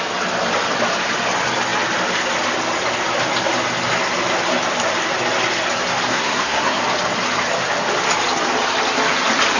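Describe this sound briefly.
Steady rush of flowing water from a stream in the cave.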